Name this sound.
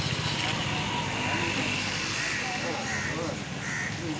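crowd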